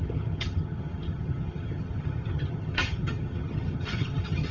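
Hand-eating sounds from roast duck with crispy skin: quiet chewing, a few sharp crunches or clicks with the loudest about three seconds in, and a light crinkle of aluminium foil near the end, over a steady low hum.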